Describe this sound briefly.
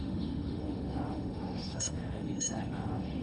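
Small birds chirping repeatedly over a steady low background rumble.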